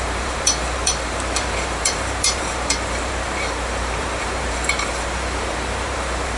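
A kitten's paws and claws tapping on the glass top of a bathroom scale: a quick run of about six sharp, light glassy clicks, then one more a couple of seconds later.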